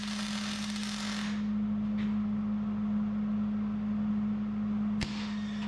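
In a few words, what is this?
welder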